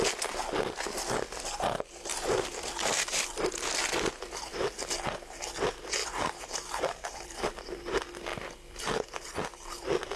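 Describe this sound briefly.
Close-miked crunching of shaved ice as it is bitten and chewed and scooped with a metal spoon.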